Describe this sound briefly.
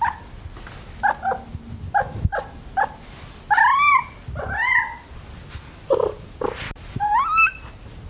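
Kitten mewing: many short, high mews with now and then a longer rising-and-falling meow.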